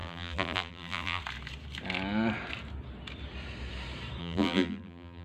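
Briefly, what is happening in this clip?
Hands pressing and patting potting soil around a bonsai seedling in a plastic pot, with scattered crackles and clicks.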